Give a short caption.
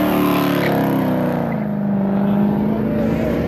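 Sports-car engines revving hard and accelerating away one after another, their pitch sweeping up and falling back again and again.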